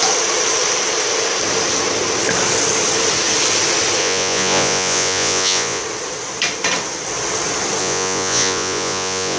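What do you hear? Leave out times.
Stir-frying in an aluminium wok.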